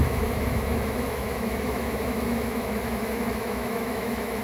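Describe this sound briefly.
A dense cluster of honeybees on the comb buzzing: a steady, even hum.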